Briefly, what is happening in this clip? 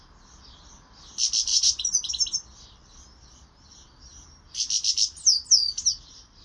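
Grey-headed goldfinch singing.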